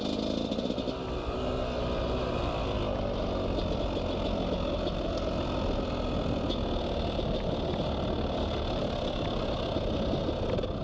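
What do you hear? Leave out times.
Yamaha YZ250 two-stroke dirt bike engine running hard under steady throttle while riding a trail.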